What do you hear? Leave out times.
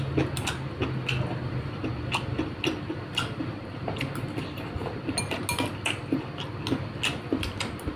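A person eating rice-noodle soup.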